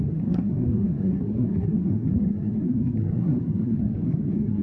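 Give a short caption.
Steady cabin noise inside an Airbus A340-600 in its climb after takeoff: a deep, even rumble of its four Rolls-Royce Trent 500 engines and the rushing air, unchanging throughout.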